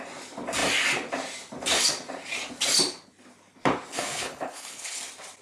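Metal bench plane taking shavings off a wooden shelf: about four quick hissing strokes, a sharp knock about four seconds in, then lighter strokes. The shelf is being thinned so that it will slide into housing joints that are too tight.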